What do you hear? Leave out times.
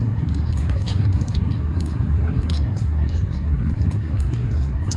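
Kittens eating wet cat food from a plate: many small, sharp chewing clicks over a steady low rumble.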